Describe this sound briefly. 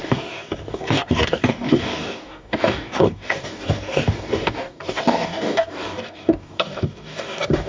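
Irregular wooden knocks, bumps and scraping as a heavy AGM leisure battery is worked into a snug plywood battery box.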